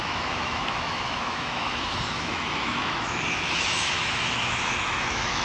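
Aircraft engine noise: a steady, even drone with no sharp events.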